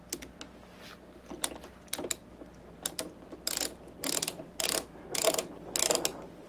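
A small screwdriver driving the security screw back into a first-generation PlayStation 3's top cover: scattered clicks, then about half a dozen short rasping turning strokes from about three and a half seconds in.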